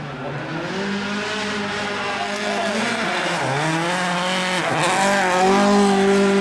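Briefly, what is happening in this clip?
Citroën C4 WRC rally car's turbocharged four-cylinder engine revving hard, rising and falling through quick gear changes as the car passes and slides through a corner.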